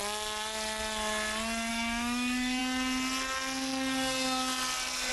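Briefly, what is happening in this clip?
Electric motor and propeller of an RC model paraglider's Peer XL ProUltralight pilot unit buzzing in flight.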